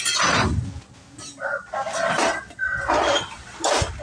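Glass soda bottles rattling and clinking in plastic crates as the crates are moved with a hand truck, with two sharp knocks in the second half.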